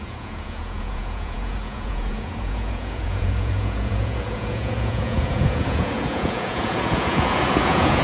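Arriva LINT diesel railcar moving along the station platform: a low diesel engine rumble, then wheel and rail noise that grows louder toward the end as the train passes close by.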